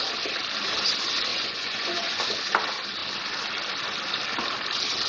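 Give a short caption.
Mutton pieces with ginger-garlic paste sizzling steadily in hot oil while being stirred with a wooden spatula in a non-stick pot.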